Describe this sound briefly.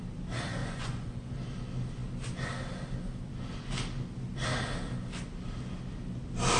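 A man breathing hard after a high-intensity interval.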